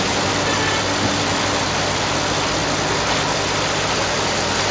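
Boat engine running steadily: a constant low hum that holds one pitch, over a wash of noise.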